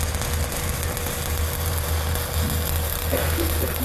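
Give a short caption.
A stick-welding (SMAW) arc crackling and sizzling steadily as an electrode burns, laying a cap pass on steel pipe.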